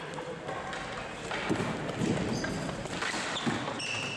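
Ball hockey play on an indoor floor: knocks of sticks and ball, with short high squeaks of sneakers on the surface.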